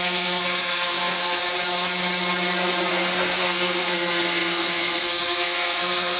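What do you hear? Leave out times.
Electric palm sander switched on, spinning up to a steady whine and running against a red oak stair tread.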